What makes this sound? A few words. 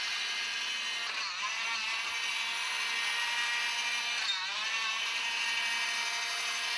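toy motor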